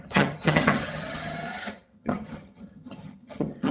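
Cordless DeWalt impact driver backing a screw out of a particleboard cabinet. It hammers for about a second and a half with a slowly rising motor whine, then stops and a few light knocks follow.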